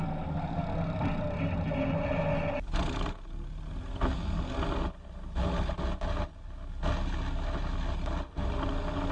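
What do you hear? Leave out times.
ATV engine running while it tows a small trailer.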